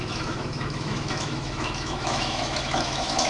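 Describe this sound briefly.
Green spent nitric-acid solution being decanted from a glass jar into a paper coffee filter, trickling and dripping through into a plastic measuring jug as the solution is drawn off the gold.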